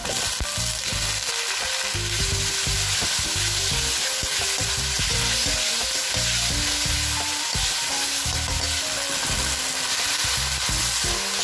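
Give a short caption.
Food frying in hot oil in a kadhai, stirred with a spatula.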